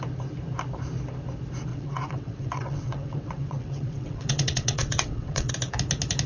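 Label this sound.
computer mouse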